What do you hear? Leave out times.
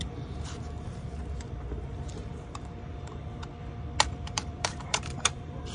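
Hand tools clinking and tapping on a car's disc brake caliper as its pad pins and clips are worked out.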